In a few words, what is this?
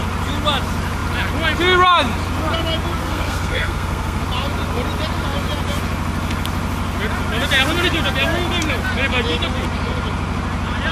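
voices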